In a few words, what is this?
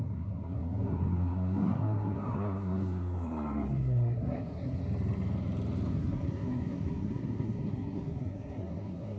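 race car engine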